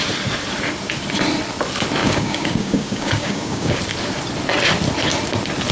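A spurtle working a stiff cream cheese mixture in a bowl: faint, irregular squishing and scraping with small clicks as the thick mix is stirred and pressed.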